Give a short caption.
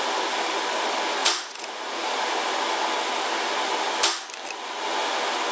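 A CZ 457 Pro Varmint bolt-action .22 LR rifle firing Remington subsonic ammunition.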